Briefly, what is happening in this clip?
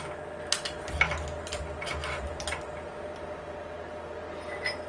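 Metal tools and parts being handled at a milling machine.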